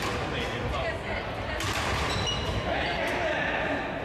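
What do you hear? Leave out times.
Badminton play on a wooden hall floor: irregular sharp racket hits on the shuttlecock and short high squeaks of court shoes on the floor, with voices in the background.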